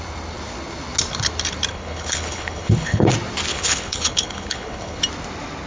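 Brass parts of a blowtorch burner and valve clicking and clinking as they are handled and taken apart, with a louder, duller knock about three seconds in.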